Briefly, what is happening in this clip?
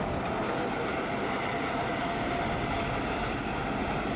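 BDŽ class 55 diesel-hydraulic locomotive running as it rolls slowly past at close range, hauling a passenger train. The engine noise is loud and steady, with a constant whine over it.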